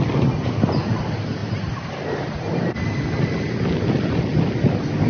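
Wind buffeting the microphone over steady street and traffic noise as a Hiroshima Electric Railway low-floor tram draws in to the stop. A faint high whine comes in during the second half.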